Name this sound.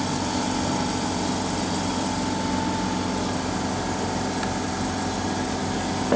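air compressor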